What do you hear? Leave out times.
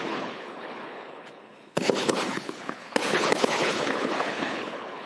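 24-shot 500 g consumer firework cake firing shot after shot.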